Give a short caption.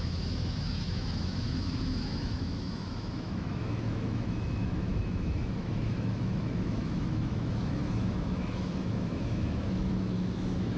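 Airliner engines running steadily.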